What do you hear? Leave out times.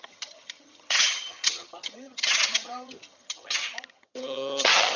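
Pistol shots fired in quick pairs and short strings, with brief breaks between strings, as a competitor shoots a practical-shooting course of fire. Each crack trails off in echo.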